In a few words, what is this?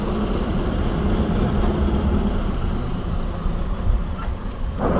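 balloon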